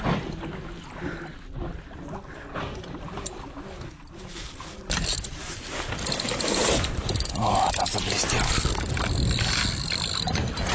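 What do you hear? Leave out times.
Wind buffeting the microphone and water slapping against an inflatable boat, with a man's wordless vocal sounds at intervals while he strains at a bent spinning rod against a hooked tuna.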